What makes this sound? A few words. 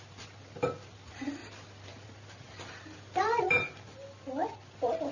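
spoon and bowl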